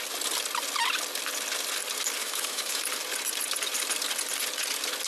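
Hot oil sizzling and crackling in a karahi as fried dried fish is scooped out with a metal spatula; a steady hiss with dense, irregular crackles.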